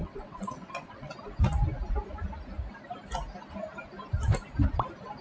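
Sparse, irregular clicks and soft low knocks from a computer mouse being clicked and moved on a desk.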